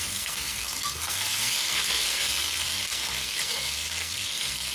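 Minced meat sizzling and crackling in hot oil and lard in an iron wok just after it goes in. The sizzle swells a second or so in, and the metal spatula clicks against the wok a couple of times.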